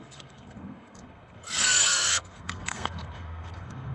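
Ryobi cordless drill driving a screw into a wooden tie of the miniature railroad track: a short whirring burst with a whine, lasting under a second, about two seconds in, and another starting at the very end.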